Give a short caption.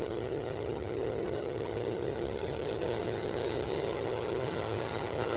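A New York R211 subway car running at speed through a tunnel, heard from inside the car: a steady, loud rumble of wheels on rail, with scattered clicks as the wheels pass over rail joints.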